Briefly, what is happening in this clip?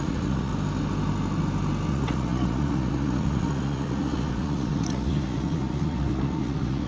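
JCB 3DX backhoe loader's diesel engine running steadily while its backhoe arm digs soil, with no clear revving.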